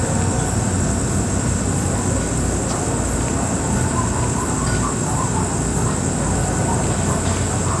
Soundscapes > Urban
250818 2933 PH Distant thunder in the evening
Distant thunder in the evening. I recorded this file at about 10:00PM, from the terrace of a house located at Santa Monica Heights, which is a costal residential area near Calapan city (oriental Mindoro, Philippines). One can hear the evening atmosphere of this place : insects, distant noises like traffic hum, voices, people singing (probably in a party or with karaoke), people walking in the street or eating dinner at home, dogs barking, and above all, some far thunder rolls, announcing a thunderstorm coming later in the night. Recorded in August 2025 with an Olympus LS-P4 and a Rode Stereo videomic X (SVMX). Fade in/out applied in Audacity.
insects, ambience, evening, thunderstorm, thunder, traffic, voices, atmosphere, rolling, thunder-roll, singing, barking, suburban, field-recording, soundscape, deep, Calapan-city, crickets, people, Philippines, distant, dogs